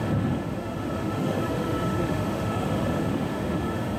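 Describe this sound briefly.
Helicopter in flight heard from inside the cabin: a loud, steady rotor and engine rumble with a thin, steady high whine above it.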